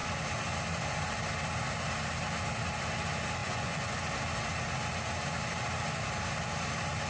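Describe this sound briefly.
Jet-turbine pulling tractor's turbine engine running at the line.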